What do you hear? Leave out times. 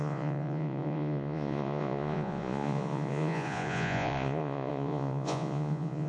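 Toyota Corolla Altis race cars' engines running hard past a corner, their pitch rising and falling as the cars come by.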